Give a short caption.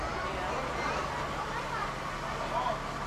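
Low, steady engine rumble from lorries driving off a river ferry's deck, under a babble of passengers' voices.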